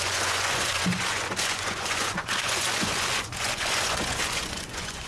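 Soft crinkling and rustling with a few light knocks scattered through, from mangoes and cardboard packing boxes being handled.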